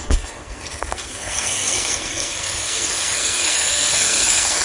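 A sharp click, then about a second in a 'Sunlight' flower-pot fountain firework catches and hisses as it sprays sparks, the hiss growing steadily louder.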